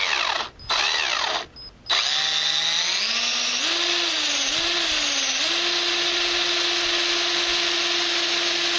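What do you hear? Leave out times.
Cordless drill boring bolt holes into a plastic radiator support. A few short trigger pulses.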